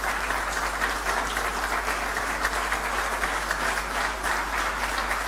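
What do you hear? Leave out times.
Audience applauding: many hands clapping in a steady, sustained round of applause.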